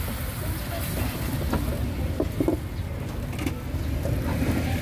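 Yellow pancake batter frying in a hot wok with a steady hiss, under a low rumble of street traffic. A couple of sharp metal clinks come a little over two seconds in.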